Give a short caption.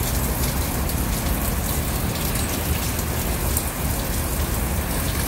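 A thin trickle of water falling from a drainpipe into a shallow pool, a steady patter of small splashes, with a low rumble underneath.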